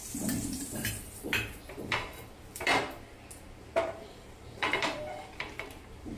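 Steel spoon clinking against a small steel bowl and the griddle as oil is spooned onto the hot pan: a handful of sharp clinks, the loudest about three seconds in.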